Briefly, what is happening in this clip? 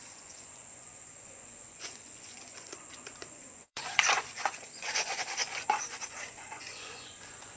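Steel trowel scraping and patting wet cement mortar against the wall of a plastic paint bucket.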